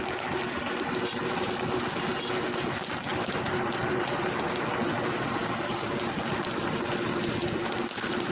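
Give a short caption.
Ride noise from an MTRides SKRT electric scooter rolling along sidewalk and pavement.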